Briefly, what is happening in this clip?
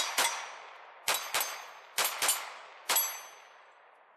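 Glock pistol in a CAA MCK carbine conversion kit firing rapid double taps: about eight pairs of shots with a last single shot. Steel gong targets ring after the hits.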